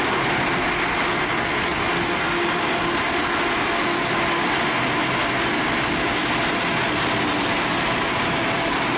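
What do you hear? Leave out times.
Santiago Metro rubber-tyred trains running on open track.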